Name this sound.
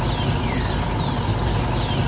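bird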